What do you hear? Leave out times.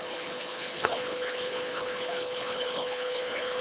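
Aquarium air pumps and filters humming steadily, with bubbling water.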